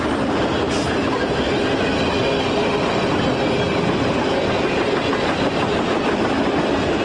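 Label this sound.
freight train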